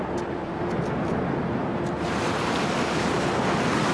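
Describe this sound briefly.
Ocean surf.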